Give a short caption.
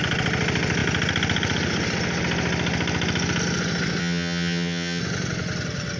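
Homemade tractor's engine running under way, a steady, rapid chugging.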